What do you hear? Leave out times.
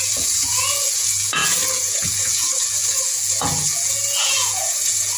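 A wooden spoon stirring and scraping thick spinach in an aluminium pot, with the food sizzling steadily over a gas flame. Now and then the spoon knocks against the pot.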